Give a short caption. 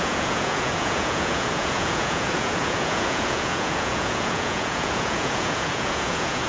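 Huka Falls on the Waikato River: a large volume of water pouring over the falls and churning in the turbulent basin below, a loud, steady, unbroken rush.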